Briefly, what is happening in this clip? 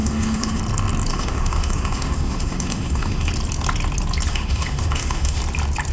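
Old coolant pouring from a loosened drain bolt on a Yamaha Fazer 600's engine and splashing into a plastic container, draining the cooling system for a fluid change.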